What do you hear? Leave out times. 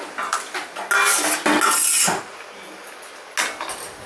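A metal spoon scraping and clinking against a bowl and the cooking pan as fried prawns are tipped into the curry, in two bursts of clatter.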